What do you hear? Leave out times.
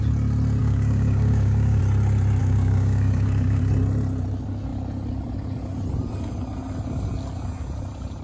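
Two short high beeps.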